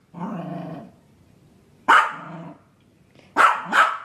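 Yorkshire terrier barking: a short low growl about half a second in, then three sharp, high yaps, one about two seconds in and two close together near the end.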